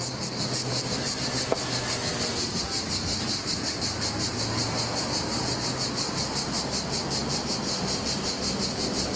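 A dense insect chorus chirring high and steady, in a fast regular pulse, over a faint low steady hum.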